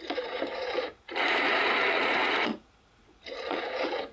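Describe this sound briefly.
A rotary telephone dial is wound and let go several times.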